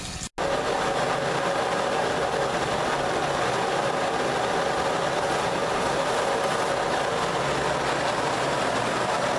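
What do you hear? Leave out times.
Grape destemmer running with its hopper auger turning.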